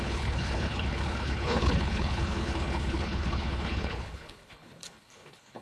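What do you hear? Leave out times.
A steady high insect trill with a few faint bird chirps.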